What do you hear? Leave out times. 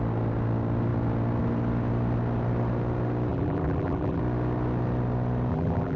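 Motorcycle engine running steadily at cruising speed, heard on board the moving bike.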